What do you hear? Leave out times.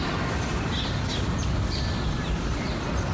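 Birds chirping in many short, scattered calls over the steady hiss of light rain.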